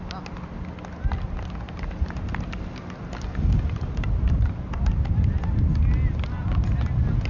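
Outdoor field-hockey pitch ambience: scattered voices calling, with many sharp clicks of sticks striking the ball. A low, uneven rumble sets in about halfway and grows louder.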